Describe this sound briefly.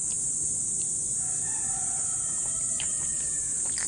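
A person eating and drinking: scattered mouth clicks and smacks.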